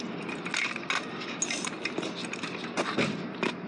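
Metal kick scooter clattering on pavement: a steady rolling rumble broken by about six sharp clicks and knocks, the loudest a little under a second in.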